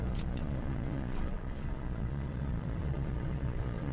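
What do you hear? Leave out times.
Volvo truck's diesel engine running as the truck drives, heard inside the cab as a steady low drone.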